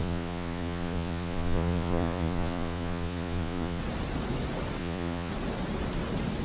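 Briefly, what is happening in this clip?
Steady rain with thunder.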